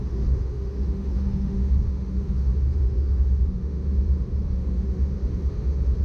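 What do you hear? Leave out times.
Cabin noise of an Embraer E190 taxiing: a steady low rumble from its GE CF34 jet engines at low taxi power and the airframe rolling along the pavement, with faint steady engine tones above it.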